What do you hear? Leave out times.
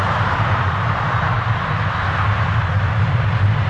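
Boeing 767 jet airliner on final approach with its gear down, flying over.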